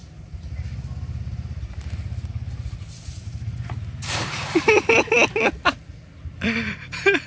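Weighted cast net thrown out and splashing down onto the water about four seconds in, over a steady low rumble.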